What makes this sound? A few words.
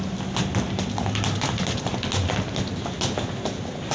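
footsteps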